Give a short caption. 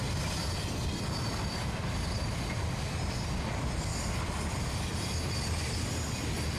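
Intermodal freight cars rolling past: steady rumble and clatter of wheels on rail with a thin high squeal.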